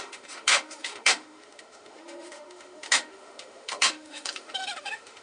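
Sharp metallic clicks and knocks from sheet metal and tools being handled at a rusted truck cowl, about five in all, with faint squeaky glides between them. Just before the end a drill starts up with a loud high whine, working on the cowl's spot welds.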